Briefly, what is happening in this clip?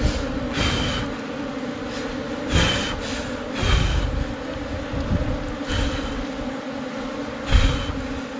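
Honeybees buzzing steadily around a ground nest being opened, a constant low hum. Over it come repeated short bursts of rustling and scraping as gloved hands work honeycomb loose from the soil.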